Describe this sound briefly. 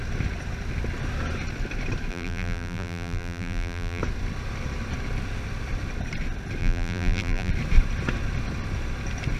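BMW F800 GS motorcycle's parallel-twin engine running steadily as the bike rides a rough dirt trail, with scattered rattles and knocks from the bumps.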